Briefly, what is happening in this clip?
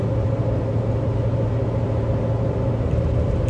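Steady drone of engine and tyre noise heard inside the cabin of a Lifan X60 SUV cruising on a highway, with a low hum underneath.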